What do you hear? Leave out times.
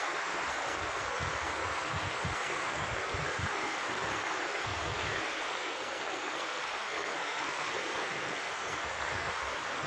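Shallow, rocky river rapids rushing steadily below a footbridge.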